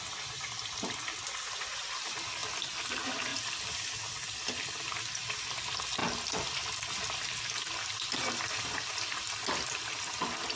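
Breaded paneer nuggets deep-frying in hot oil in a kadhai: a steady bubbling sizzle, with a few light clicks of a wire skimmer against the pan.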